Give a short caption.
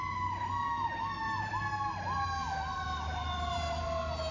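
Fire engine responding with two sirens at once.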